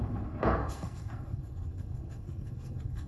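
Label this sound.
egg cracking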